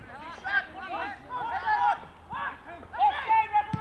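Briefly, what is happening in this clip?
Footballers shouting and calling to one another across the pitch during play.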